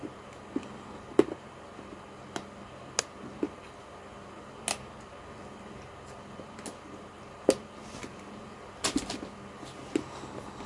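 About a dozen short, sharp clicks at irregular intervals over a faint steady hum.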